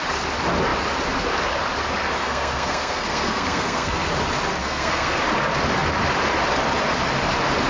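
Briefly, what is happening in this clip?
Sea surf washing on the rocks, with wind on the microphone.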